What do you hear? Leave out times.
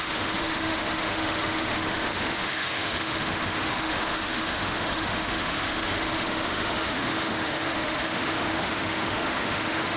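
Self-loading concrete mixer's diesel engine running steadily under load as the machine works its loading bucket and moves.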